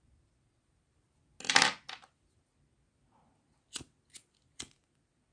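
Scissors snipping through velvet chenille yarn about two seconds in, with a smaller second snip just after. Later come three short, sharp clicks as a lighter is struck to singe the trimmed yarn end.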